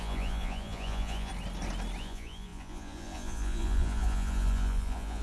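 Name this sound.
backhoe loader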